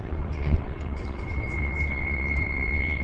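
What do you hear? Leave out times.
Outdoor background noise: a steady low rumble.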